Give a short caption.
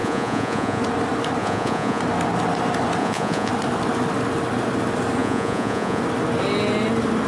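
Road traffic noise: a steady wash of passing cars.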